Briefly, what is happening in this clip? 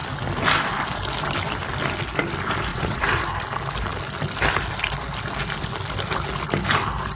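Pork and long beans simmering in coconut-milk sauce in a wok.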